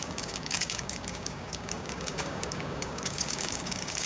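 Thin clear plastic sheeting crinkling and crackling as it is handled. There are irregular crackles, thickest about a second in and again near the end.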